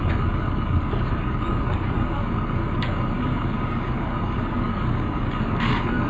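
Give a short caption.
Steady low rumble of a car's engine and road noise, heard from inside the moving car, with a faint steady high hum over it.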